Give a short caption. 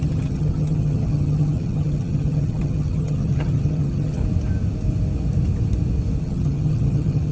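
Steady cabin noise inside an Airbus A380 descending on approach: an even low rumble of engines and airflow, with faint steady tones above it.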